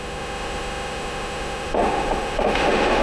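A diver's back dive off a 1-metre springboard: a sharp knock from the board at takeoff about halfway through, then further knocks and a low thump as she enters the water, over a steady arena hiss.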